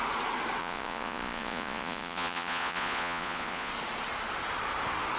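Road traffic noise: a passing vehicle's tyre and engine noise swells to its loudest about two seconds in, then fades away.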